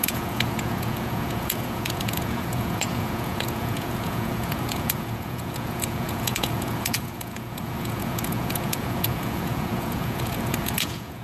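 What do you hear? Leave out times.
Wood fire of dry sticks and branches crackling, with scattered sharp pops and snaps over a steady low hum.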